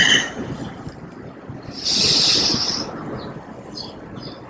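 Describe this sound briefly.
A woman's slow, deep breaths close to the microphone, paced to a slow yoga movement.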